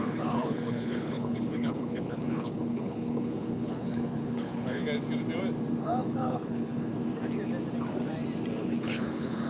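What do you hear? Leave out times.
A boat engine running at a steady hum, with faint voices of people nearby.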